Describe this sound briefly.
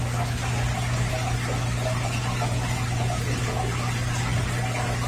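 Aquarium water circulating: a steady running and trickling of water, with a low steady hum underneath.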